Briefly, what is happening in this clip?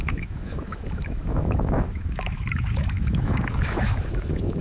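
Lake water splashing and sloshing around a handheld action camera held at the surface by a swimmer, with irregular splashes over a constant low rumble of water and wind on the microphone.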